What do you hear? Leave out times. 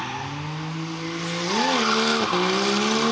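Nissan Skyline drift car sliding on asphalt.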